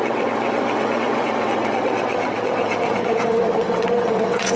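1988 Chevy S10 pickup's 2.8 V6 running steadily while the truck creeps over a dirt track, heard from inside the cab with light body rattles. The engine note rises a little near the end, and there is a sharp knock about four and a half seconds in.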